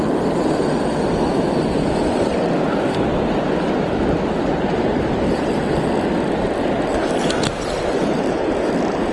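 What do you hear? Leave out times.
Fast mountain river current rushing steadily around the legs of a wading angler.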